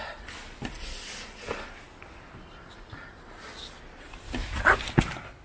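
Heavy, out-of-breath panting, loudest in a couple of hard breaths near the end, with a few short scuffs of footsteps on rock.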